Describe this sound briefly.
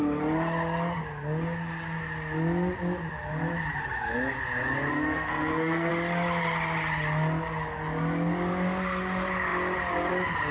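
A car engine revving hard and easing off over and over, its pitch swinging up and down, with tyres squealing as the car is slid around a gymkhana course.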